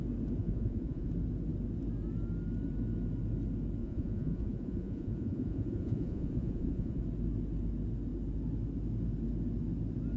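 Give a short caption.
Steady cabin noise inside a Boeing 737-800 during its descent: a deep, even rumble of the CFM56 turbofan engines and rushing airflow past the fuselage, loud and unbroken.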